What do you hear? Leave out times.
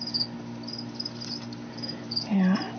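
A cricket chirping faintly in short, high, repeated pulses.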